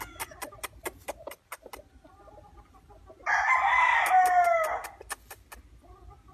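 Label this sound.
rooster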